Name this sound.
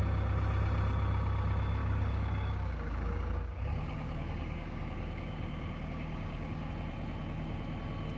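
diesel engine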